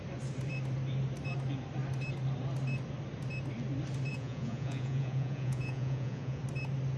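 Banknote counting machine's keypad beeping at each button press, about nine short high beeps evenly spaced, as the serial-number report screens are paged through. A steady low hum runs underneath.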